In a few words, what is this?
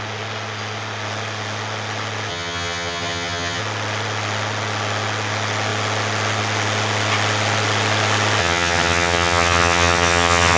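tractor engine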